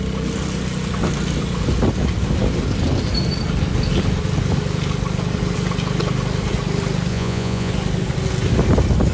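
Motorbike engine running steadily while riding, with wind and road noise.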